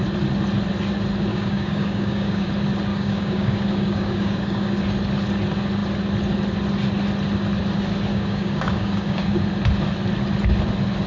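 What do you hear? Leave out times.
Potato masher working boiled potatoes in a steel pot.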